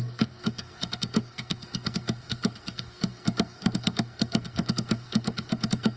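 Fast, even ticking, many clicks a second with a soft low pulse under them: the percussion track of a suspense film score, playing on its own while the guitar drops out.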